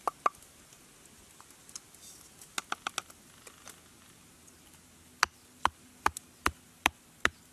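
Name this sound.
mortar and pestle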